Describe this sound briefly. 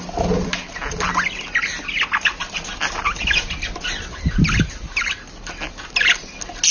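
Budgerigars chattering during courtship.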